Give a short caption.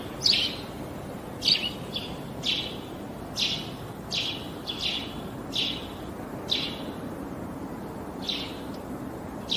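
Small birds chirping.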